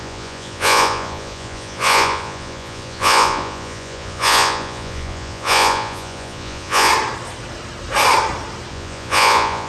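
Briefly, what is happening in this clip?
A man's short, forceful breaths out, one on each side-to-side turn of a weighted Russian twist.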